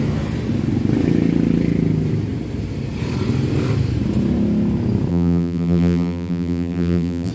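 Motorcycle engine running, its pitch rising and falling, with a few light clicks.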